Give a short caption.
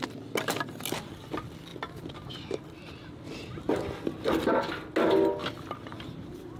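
Scattered sharp knocks and clinks of kitchen work.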